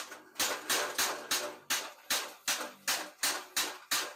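Mechanical power hammer striking red-hot steel on its anvil in a steady run of heavy blows, about three a second, each with a short metallic ring.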